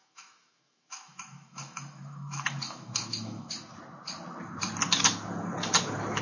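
Computer mouse clicks and keyboard key presses, scattered and sharp, thickest near the end, over a low steady hum that comes in about half a second in.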